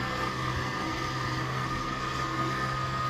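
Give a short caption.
A small boat's motor running steadily while the boat cruises on autopilot.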